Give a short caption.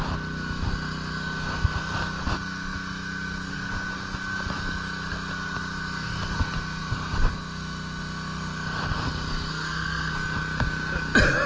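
Small petrol engine of a pressure washer running steadily, with a steady high whine over it and a few bumps.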